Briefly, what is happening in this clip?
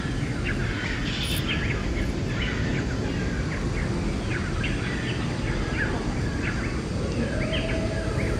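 Many short bird chirps throughout over a steady background rush of outdoor noise.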